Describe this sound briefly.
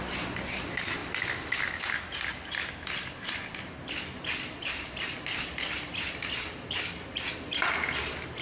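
An aerosol can of Rust-Oleum spray primer being shaken.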